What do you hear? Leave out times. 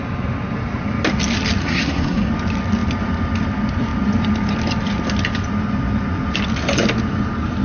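Rummaging through a stash of cables and adapters, with small parts clicking, clattering and rattling in irregular knocks, over a steady low hum.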